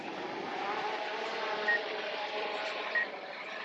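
DJI Air 2S quadcopter lifting off, its propellers a steady multi-tone buzzing whine that rises slightly in pitch in the first second or so and then holds as it climbs to a hover. Two short high beeps sound partway through.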